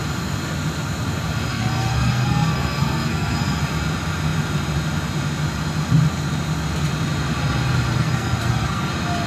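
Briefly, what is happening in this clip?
Cabin ride noise of a Solaris Trolino 12 trolleybus under way, a steady low rumble and hum. Over it the electric traction drive whines.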